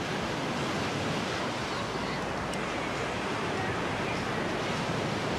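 Small sea waves breaking and washing up a sandy shore in a steady wash of surf, with faint voices of beachgoers in the background.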